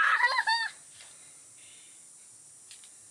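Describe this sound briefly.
A person gives a short high-pitched squeal.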